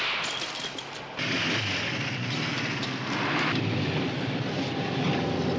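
Loud vehicle noise: a dense rumble and hiss that gets heavier about one and a half seconds in.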